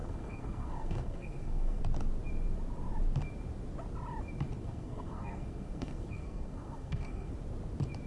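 Gould's wild turkeys calling: a series of short notes, each a brief high note and a lower falling one, repeating about once a second. Sharp clicks fall in between.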